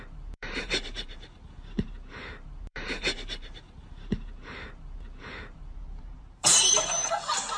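A person's stifled, breathy laughter: soft snickers repeating about every second, with a much louder burst of laughing near the end.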